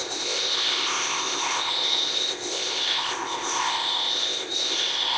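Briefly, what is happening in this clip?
Hand-held turning gouge cutting a spinning walnut spindle on a wood lathe during rough turning.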